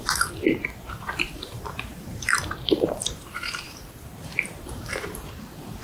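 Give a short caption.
Close-miked chewing and wet mouth sounds of a person eating a soft chocolate-coated, cream-filled pastry: irregular small clicks and smacks.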